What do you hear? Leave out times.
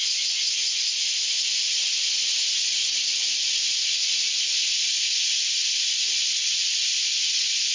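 Cicadas singing in chorus: a loud, continuous, dense high-pitched buzzing with a fine rapid pulsing in it.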